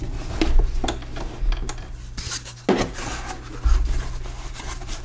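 Cloth rubbing and light scuffs as a vintage tape player's cabinet is handled and set upside down on a cloth, with one sharper knock about two and a half seconds in.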